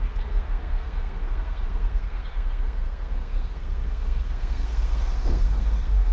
all the mornings of the ... - mar 27 2013 wed